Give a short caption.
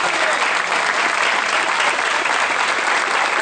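A crowd applauding.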